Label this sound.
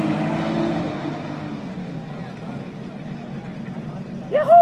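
car engine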